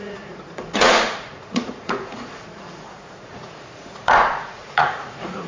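Sharp knocks and clunks as the Thermomix lid is unlocked and lifted off and the steel mixing bowl is handled. There is a loud knock about a second in and another near the end, with a few lighter knocks between.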